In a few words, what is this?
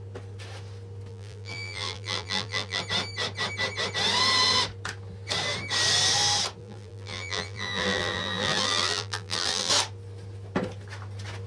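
drill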